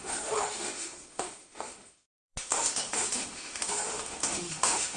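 Steel spoon scraping and clinking against an aluminium kadai, stirring coriander seeds, cumin, mustard seeds and dried red chillies as they roast in a little oil. The sound cuts out completely for a moment about two seconds in, then the stirring goes on.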